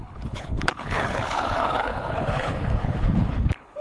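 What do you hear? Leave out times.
Skateboard sounds on concrete: wheels rolling loudly, sharp tail pops and clacks, and the board and wheels slapping down on landings, over several separate tries.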